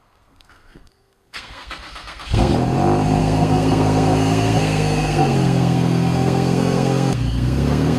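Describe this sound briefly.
Infiniti G35 coupe's V6 engine starting and running loud.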